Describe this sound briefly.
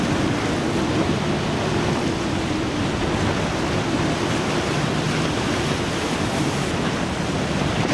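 Wind buffeting the microphone over the steady rush of surf and wake, with the low drone of outboard engines from offshore boats running through rough water underneath.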